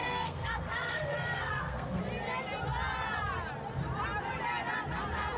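A large marching crowd of demonstrators, many voices shouting and chanting at once.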